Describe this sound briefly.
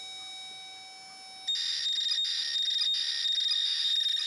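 ZX Spectrum+ tape-loading signal played loudly through the computer's small speaker by an added PWM amplifier fed from the ULA's tape-input pin.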